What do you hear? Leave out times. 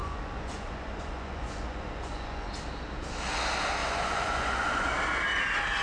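Subway train noise at a Toei Shinjuku Line platform: a steady low rumble.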